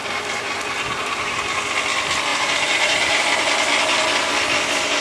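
Steady mechanical hum and whir of a running machine, with several steady tones over an even noise.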